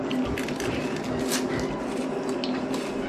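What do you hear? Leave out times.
Aluminium foil crinkling and soft squishing as fingers pick apart a foil-wrapped shrimp taco, in scattered small crackles over a steady low hum.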